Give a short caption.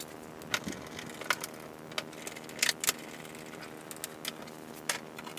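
Plastic inner trim panel of a Ford F-150 tailgate being laid onto the tailgate and fastened down.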